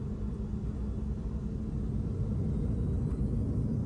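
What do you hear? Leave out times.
Boeing 717's rear-mounted Rolls-Royce BR715 turbofans heard from inside the cabin during a landing.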